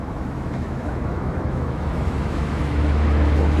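Road traffic: a steady low rumble that grows louder near the end as a vehicle passes closer.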